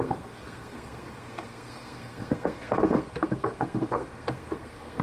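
Adjustable wrench tightening a bulkhead fitting on a hollow plastic barrel: a run of short clicks and knocks as the wrench is repositioned and turned. There is a small cluster at the start, and a louder, busier cluster about two and a half seconds in.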